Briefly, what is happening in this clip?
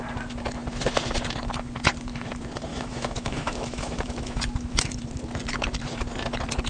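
Close-miked eating sounds: wet chewing and lip smacks as spicy chicken curry and fried cheese balls are eaten by hand. They come as an irregular run of small clicks and smacks over a steady low hum.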